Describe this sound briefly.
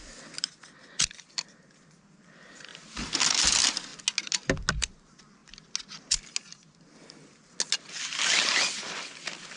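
Hammock gear being handled and unpacked: fabric and straps rustling and crinkling.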